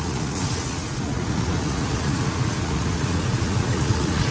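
Cubes of tofu sizzling in hot oil in a wok, a steady frying hiss.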